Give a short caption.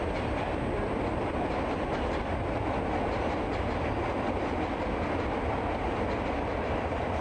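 New York City Subway L train pulling out along elevated steel track, its wheels and running gear rumbling steadily on the el structure.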